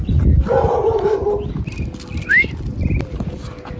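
A dog whining: a short whine about a second in, then a brief high rising whimper a little past the middle, over low wind and street noise.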